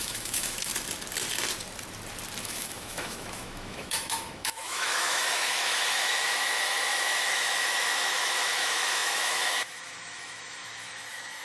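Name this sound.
hair dryer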